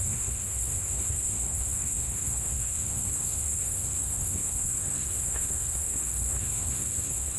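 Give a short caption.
Steady high-pitched insect chorus, like crickets.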